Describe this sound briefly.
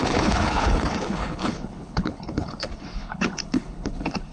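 Mountain bike ridden over a dirt trail.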